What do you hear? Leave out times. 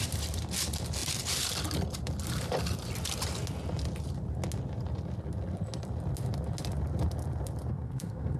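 Small fire crackling as it burns a plastic alarm clock.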